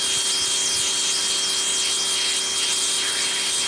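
Pressure washer spraying water onto a pop-up camper's aluminum roof: a steady hiss of the jet on the surface with a thin steady whine underneath. It cuts off suddenly just before the end.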